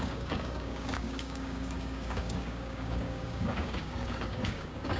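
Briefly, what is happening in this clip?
Volvo 140 excavator's diesel engine running steadily under work, with a constant whine, and frequent knocks, clanks and clatter as the machine works.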